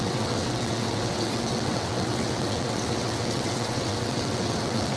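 Steady machinery hum: several low steady tones over an even hiss, with no change in level.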